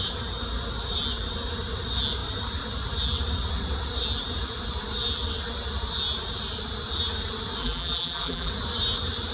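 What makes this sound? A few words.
cicadas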